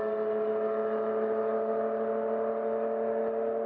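Nissan Skyline C10 "Hakosuka" straight-six engine holding steady high revs as the car drives away down the road, its pitch sinking slowly.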